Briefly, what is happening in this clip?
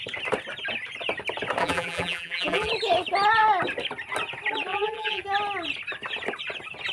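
A flock of Barred Plymouth Rock chickens feeding: many chicks peeping continuously in a high chorus.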